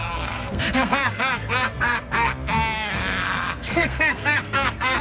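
Anime villain's drawn-out maniacal laugh: a long, fast run of loud "ha ha ha" syllables, each arching up and down in pitch, with a brief wavering stretch near the start and again about three seconds in.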